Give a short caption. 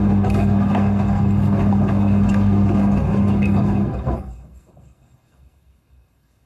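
Front-loading washing machine turning its drum during the rinse: a steady motor hum with wet clothes and water tumbling and slapping inside.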